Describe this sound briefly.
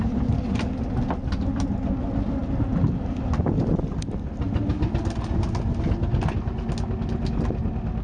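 Fishing boat's engine running steadily.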